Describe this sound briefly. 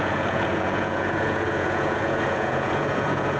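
Gas-engine plate compactor running steadily, its plate vibrating against a board laid over the pavers as it is walked forward to seat them in the sand bed.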